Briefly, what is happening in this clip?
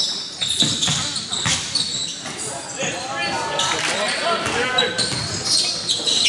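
A basketball bouncing on an indoor court during play: a run of short, sharp knocks, with shouting voices echoing in a large sports hall.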